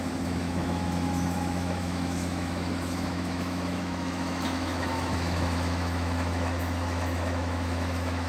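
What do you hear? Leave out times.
Tata Hitachi EX110 long-reach excavator's diesel engine running steadily under work.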